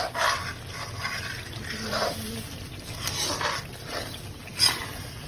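Metal spoon stirring and scraping a spice masala that is frying in oil in a pan, in scattered strokes over a steady low hum. There is a sharp clink of metal on metal about four and a half seconds in.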